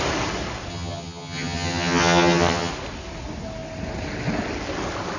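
Small sea waves breaking and washing up a pebble-and-shell beach. There are two loud surges, one right at the start and another about two seconds in, each fading into a softer hiss of water over the stones.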